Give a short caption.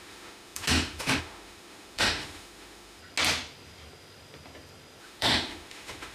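Plastic clips of an Acer Aspire F15 laptop's screen bezel snapping loose as the bezel is pried off by hand: about ten sharp plastic snaps at irregular intervals, a few in quick pairs, with fainter small clicks in between.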